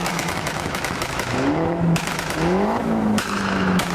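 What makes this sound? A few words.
car exhaust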